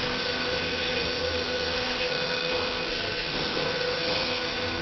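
A faint, steady hum at one fairly high pitch, with a few soft ticks.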